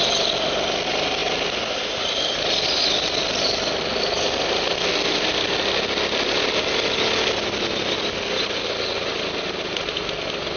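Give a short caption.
Go-kart engine running hard around the lap, its note rising and falling through the corners, heard from the driver's seat over a steady rushing noise.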